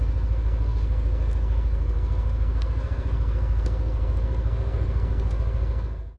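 Motor scooter engine idling steadily with an even low rumble. The sound cuts off abruptly near the end.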